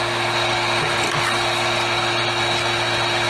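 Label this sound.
fan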